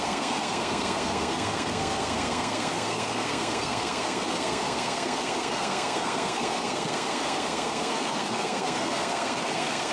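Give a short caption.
Shallow mountain stream running steadily over rocks and riffles.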